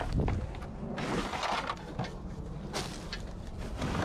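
Rummaging through plastic trash bags and cardboard boxes in a metal dumpster: rustling with scattered knocks and clunks.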